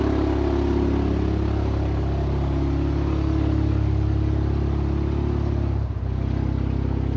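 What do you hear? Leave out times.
The engine of a 1952 REO army truck running steadily as the truck drives off over snowy ground.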